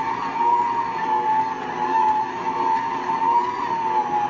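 Hamilton Beach tilt-head stand mixer's 300-watt motor running, a steady whine that wavers slightly in pitch as the beater works through a stiff peanut-butter dough.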